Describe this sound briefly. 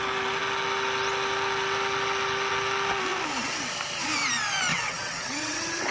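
Electric motors of a Huina radio-controlled toy excavator whining in repeated short stop-start runs as the boom, arm and bucket move.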